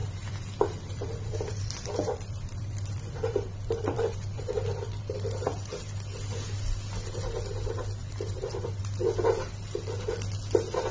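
An omelette sizzling in oil in a nonstick frying pan while a utensil's edge chops it into small pieces, with many short, irregular knocks and scrapes against the pan.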